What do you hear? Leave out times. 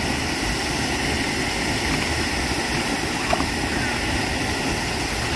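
Steady outdoor wind noise with a gusty low rumble on the microphone.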